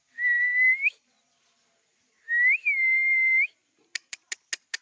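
Two long, clear whistles held at one pitch, the first rising slightly at its end, the second rising and dipping at its start. Then, near the end, a quick run of sharp clicks, about seven a second.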